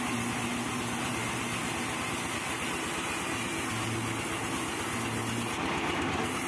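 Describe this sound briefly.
Diesel engine driving a homemade band sawmill, running steadily with the band saw turning free and not cutting.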